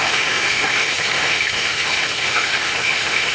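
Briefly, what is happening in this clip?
Hot frying oil sizzling and bubbling around a battered fish fillet in a frying pan, still frying on the oil's retained heat with the burner off, as the fillet is lifted out with a slotted metal skimmer.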